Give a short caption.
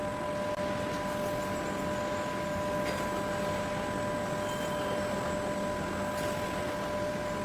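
Automatic ring-type stretch wrapping machine running as its film carriage circles the pallet: a steady mechanical hum with several constant tones and a few faint ticks.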